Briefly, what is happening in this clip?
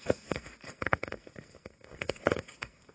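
Phone handling noise.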